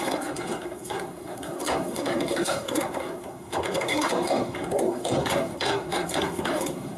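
Irregular light metallic clicks and rattles as a new bandsaw blade is worked by hand around the saw's wheels and into its roller guide bearings.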